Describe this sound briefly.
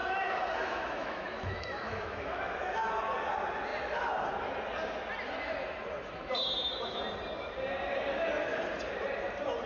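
Many voices of players and onlookers talking and calling out, echoing in a gymnasium hall.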